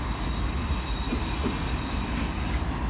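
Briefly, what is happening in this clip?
Freight train rolling through a rail yard, its steel wheels squealing against the rails on curved track over a constant rumble.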